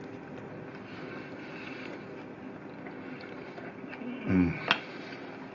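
Steady low room hum. About four seconds in, a man makes a short vocal sound that falls in pitch, and right after it a fork gives one sharp click against the plate.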